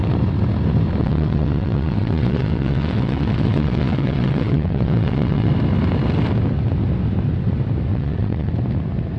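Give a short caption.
Kawasaki ER-6n's 649 cc parallel-twin engine running steadily under way at road speed, heard from on the moving bike.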